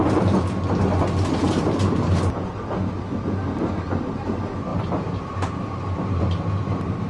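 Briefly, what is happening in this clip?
Passenger train running, heard from inside the carriage.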